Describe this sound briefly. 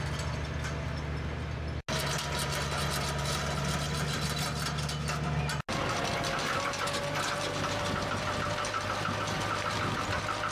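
Compact tractor engine running steadily as it pulls a two-stage roller crimper over a pea cover crop.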